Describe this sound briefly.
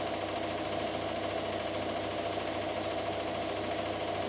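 Hoover Dynamic Next washing machine in its final spin on the Wool & Silk cycle: the drum turns at a constant speed, giving a steady motor hum and whine with no change in pitch.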